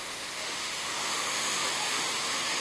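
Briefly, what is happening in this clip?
Ocean surf breaking and washing up a sand beach.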